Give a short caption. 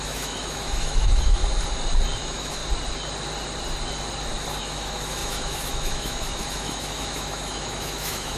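A pause in a recorded talk. A steady high-pitched whine runs throughout.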